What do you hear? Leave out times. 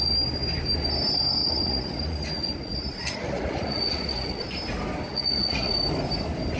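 Freight train of hopper wagons rolling past, wheels squealing on the rails with a steady high-pitched screech that breaks off and returns, over the continuous rumble and clatter of the wagons.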